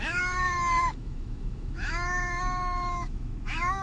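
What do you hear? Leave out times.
A distressed domestic cat meowing.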